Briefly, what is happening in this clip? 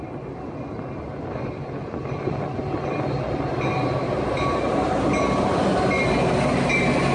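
Metra diesel commuter train approaching and passing close by.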